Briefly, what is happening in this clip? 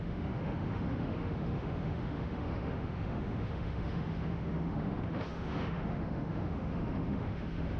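Wind rushing over an action-camera microphone on a moving motorcycle, with a couple of brief gusts, over the steady low hum of a Royal Enfield Meteor 350's single-cylinder engine.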